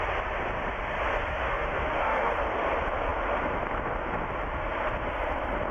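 Jet noise from an Airbus A380-861's four Engine Alliance GP7200 turbofans as the airliner moves along the runway: a steady rushing sound that eases slightly toward the end.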